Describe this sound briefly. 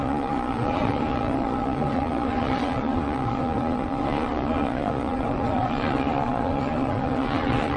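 Concrete pump truck's engine running at a steady speed: a constant low drone with a few steady higher tones riding over it.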